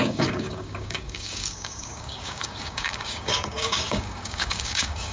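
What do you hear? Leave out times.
Light clicks and metallic knocks of rusty motorcycle exhaust parts being handled.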